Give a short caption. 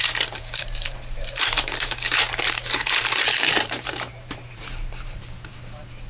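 A Topps Archives baseball card pack's wrapper being torn open and crinkled by hand.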